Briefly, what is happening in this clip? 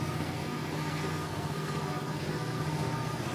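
Diesel-electric freight locomotives passing under power.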